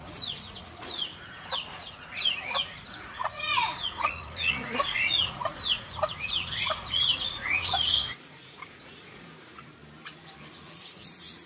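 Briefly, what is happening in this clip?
Chickens calling.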